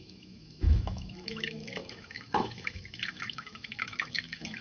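Hot water poured onto ground coffee in a filter, with coffee dripping through into a cup in many small quick drips. A soft knock about a second in and a sharper click about halfway.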